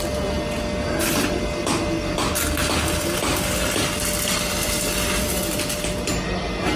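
Hammer striking steel: about five sharp knocks roughly half a second apart, between one and a half and three and a half seconds in, with a few more later, over steady workshop noise.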